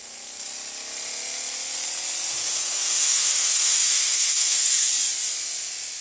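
Chevrolet 4.8 L V8 in a Silverado revving under full throttle on a chassis dyno, its pitch climbing steadily through the pull under a loud hiss, then easing off near the end. It is a pull with extra ignition timing dialled in to try to provoke knock.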